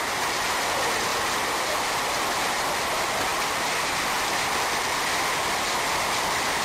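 Torrential rain pouring down on a flooding road, a loud, steady hiss with no let-up.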